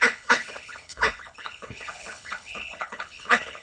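Ducks quacking: a run of short, harsh quacks, three in quick succession at first, then a few more spaced out.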